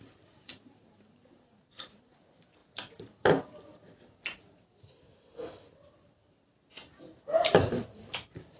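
Close-up mouth sounds of a person eating rice and boiled pork by hand: wet chewing clicks and lip smacks at uneven intervals, loudest about three and a half seconds in and again near the end.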